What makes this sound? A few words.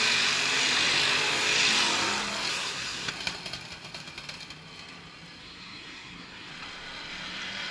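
stock car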